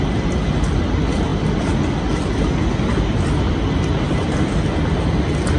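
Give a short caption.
Steady low rumble of distant city traffic.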